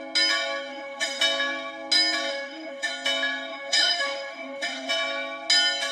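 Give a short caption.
Two swinging church bells, the D4 bell cast by Pasquale Marinelli of Agnone and the F4 bell by Peppino Mari, ringing a festive full-swing peal. Their clapper strokes interleave in an even rhythm and keep ringing over one another. Only the two smaller bells sound, because the largest bell's motor is broken.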